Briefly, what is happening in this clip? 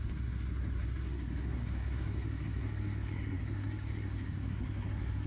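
Aprilia Tuono V4 R's warm 999 cc V4 engine idling steadily.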